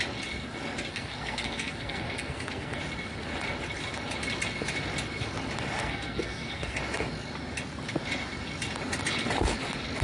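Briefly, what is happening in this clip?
Bicycle rolling along an asphalt road: irregular ticking and rattling from the chain and freewheel over steady rolling noise.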